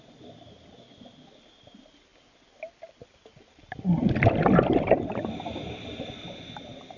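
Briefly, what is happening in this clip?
A diver breathing underwater through a scuba regulator.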